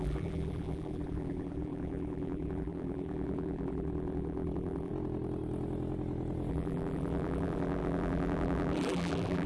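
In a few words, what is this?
motorcycle engine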